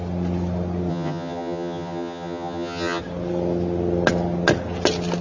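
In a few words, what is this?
knife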